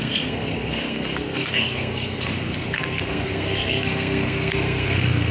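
Rural garden ambience: short high chirps repeating every second or so, with scattered soft clicks of footsteps on grass. A low hum comes in about four and a half seconds in.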